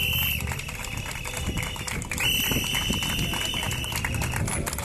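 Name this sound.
whistle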